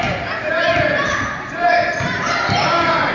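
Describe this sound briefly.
Basketballs bouncing on a hardwood gym floor during play, mixed with sneakers squeaking and players and spectators calling out and talking, all echoing in a large gym.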